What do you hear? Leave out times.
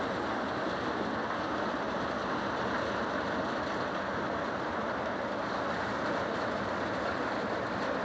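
Tractor-driven maize thresher running steadily as cobs are fed in: a loud, even mechanical din from the threshing drum, together with the New Holland 3030 tractor's diesel engine powering it.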